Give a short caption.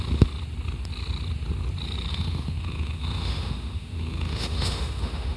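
Domestic cat purring softly and steadily.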